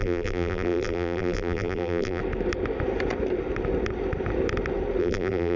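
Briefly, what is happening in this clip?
Steady, muffled rush of wind and road noise from riding a racing bicycle, heard through a GoPro Hero 3+ housing, with scattered sharp clicks and ticks throughout.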